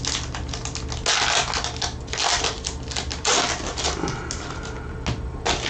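A stack of glossy trading cards being thumbed through by hand, cards sliding and clicking against each other in quick, uneven taps, with three louder swishes about one, two and a half and three and a half seconds in.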